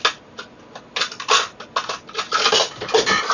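Hard plastic parts boxes and small components being handled on a workbench: a run of irregular clicks and light clattering, with a few sharper knocks.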